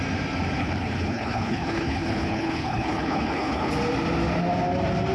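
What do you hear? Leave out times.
Toei 5300-series electric subway train pulling into a station, its rumble and the whine of its traction motors growing louder as it comes alongside the platform.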